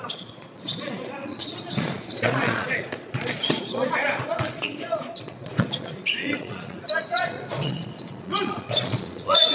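Basketball bouncing on a hard court during a game, irregular thuds of dribbles and passes, with players' voices calling out around them.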